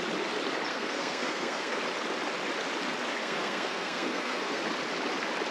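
Creek water rushing steadily over a shallow, rocky riffle.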